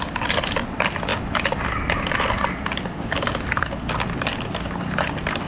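Spoon stirring mango pulp with ice cubes in a steel pot: irregular clinks and scrapes of ice and spoon against the metal.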